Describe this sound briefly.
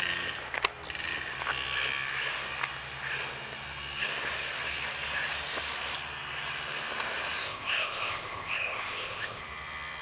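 Radio-controlled buggy driving at speed, its motor whining high and revving up and down, dropping out sharply a couple of times as the throttle is let off.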